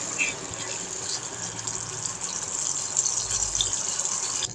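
Thick chilli-garlic sauce simmering in a pan: a steady soft sizzling hiss with a few faint pops. It cuts off suddenly near the end.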